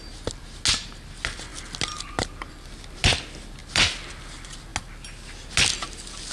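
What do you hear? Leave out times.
Repeated sharp chopping blows. A few light knocks come first.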